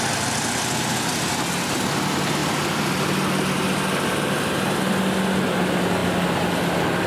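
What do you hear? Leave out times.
Diesel engines of heavy earth-moving machinery, an excavator and a wheel loader, running steadily under load as they dig and load mud and wood debris.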